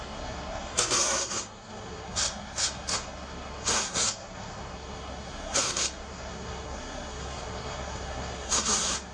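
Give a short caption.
Pneumatic air hammer with a long punch bit hammering rapidly against the hub of an Isuzu NPR brake rotor, to drive the rotor off the hub.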